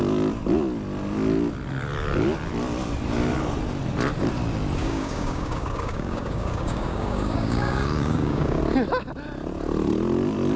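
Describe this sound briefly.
Motocross bike engine heard from the handlebars while riding a dirt track, revving up and falling back over and over as the throttle is opened and closed through the corners and straights.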